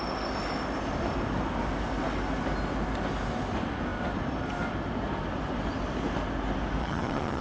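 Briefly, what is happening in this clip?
First Great Western InterCity 125 high-speed train, a Class 43 diesel power car with Mark 3 coaches, rolling slowly along the platform with a steady rumble.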